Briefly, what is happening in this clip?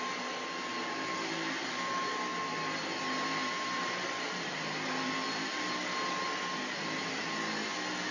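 Dyson V6 Absolute cordless stick vacuum running continuously with its motorised floor head on carpet: a steady rush of air with a high motor whine over it.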